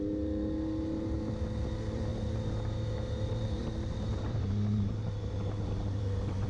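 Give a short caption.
Triumph Tiger 800 three-cylinder engine pulling steadily while the motorcycle rides along a dirt road.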